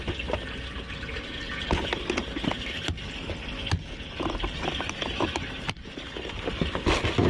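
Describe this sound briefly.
Tackle being handled in a boat's storage hatch: scattered clicks and knocks of a plastic tackle box and gear, over a steady trickle of running water.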